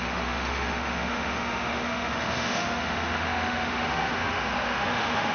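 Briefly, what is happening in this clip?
Amtrak California double-deck passenger train rolling along the platform: a steady rumble with a steady low hum and a faint whine that rises slowly in pitch as the train picks up speed.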